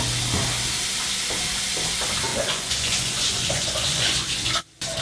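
Tap water running steadily from a bathroom sink faucet into the basin, with a few faint knocks. The sound drops out briefly near the end.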